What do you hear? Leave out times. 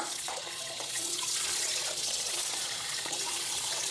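Water running from a sink faucet and splashing into a plastic food container as it is rinsed out.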